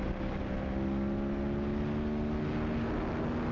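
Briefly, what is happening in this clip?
Yamaha R1 sportbike's inline-four engine accelerating hard through the gears.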